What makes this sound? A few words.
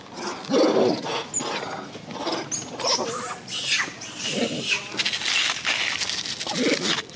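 animal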